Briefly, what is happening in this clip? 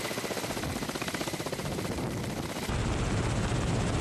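Ka-52 attack helicopter's coaxial rotors and twin turboshaft engines running loud and steady, with a deep rotor thrum under a turbine whine.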